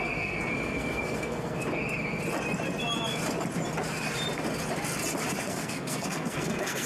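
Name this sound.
passenger train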